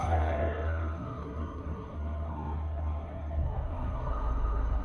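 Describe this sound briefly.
Siren wailing.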